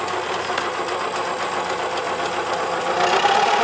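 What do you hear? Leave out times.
Small steam engine of a miniature ride-on steam lorry running as it drives, a fast, even mechanical clatter.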